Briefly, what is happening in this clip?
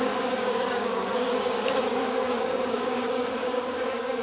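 Steady hum of many honeybees flying around, one low buzzing pitch with overtones that holds level throughout.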